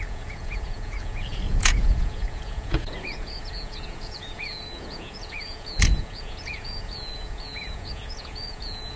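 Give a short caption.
Small birds chirping and calling over and over in short curved notes.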